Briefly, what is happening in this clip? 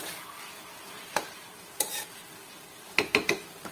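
A metal spoon stirring spinach and potatoes in a metal kadai, with irregular sharp clinks and scrapes against the pan over a steady sizzle of the vegetables frying.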